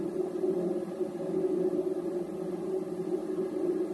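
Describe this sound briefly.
Steady drone of shipboard machinery running, with a strong low hum over an even rushing noise.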